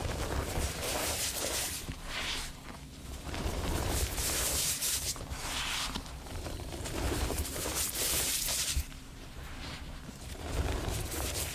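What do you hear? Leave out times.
Hands crushing reformed gym chalk mixed with cornstarch.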